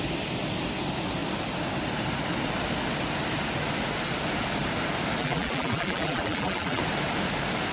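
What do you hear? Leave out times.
Waterfall pouring into a pool.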